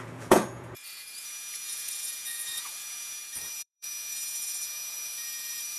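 Milling machine face-milling the end face of a cast aluminium finned cylinder block: a steady high whine over a cutting hiss, starting about half a second in and dropping out for a moment near four seconds. Before it there is a single knock.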